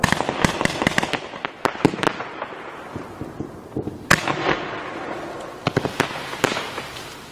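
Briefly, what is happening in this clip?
A 38-shot consumer fireworks cake firing in quick succession, a steady string of sharp launch bangs and breaks. Several waves of dense crackle swell and fade as the shells burst.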